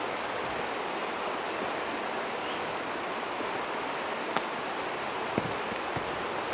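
Steady rushing of a river below the hillside, with a few footsteps knocking and scuffing on the rocky trail in the second half.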